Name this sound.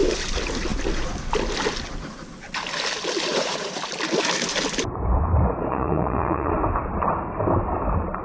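fishing reel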